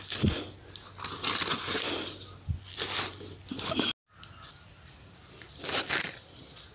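Dry papery wrapping crinkling and rustling as it is handled and laid down, with two soft thumps as things are set on the leaf early on and a brief cut in the sound a little past the middle.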